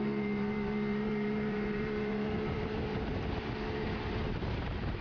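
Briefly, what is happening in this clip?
Can-Am Maverick X3 Big Turbo's turbocharged three-cylinder engine accelerating flat out from a standing start, heard from the cab.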